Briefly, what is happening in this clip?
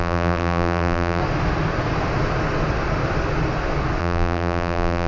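Tractor engine running steadily at an even speed, a constant low drone.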